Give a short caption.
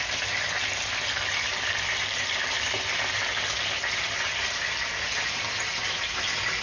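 Whole red sea bream frying in oil in a pan, giving a steady sizzle, with a couple of faint knocks.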